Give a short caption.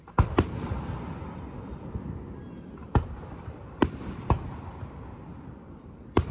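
Aerial firework shells bursting: about nine sharp bangs at irregular intervals.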